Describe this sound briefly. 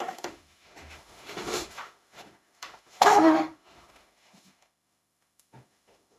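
Gloved fingers rubbing metal polish paste around the inside of a metal bowl: a steady, scratchy rubbing. Before it comes a string of handling clicks and knocks.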